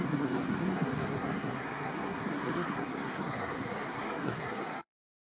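Steady rush of wind on the microphone and water noise from a cruising boat, with a faint steady engine hum underneath. The sound cuts off abruptly about five seconds in.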